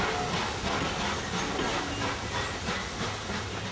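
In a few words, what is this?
steam locomotive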